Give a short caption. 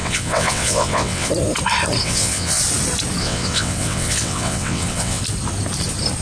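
Scattered light clicks, taps and brief rustles from close handling of a small black mortar and pestle and bowls, with a few soft mouth noises.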